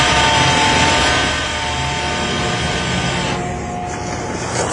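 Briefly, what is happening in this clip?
Shipboard cable winch running.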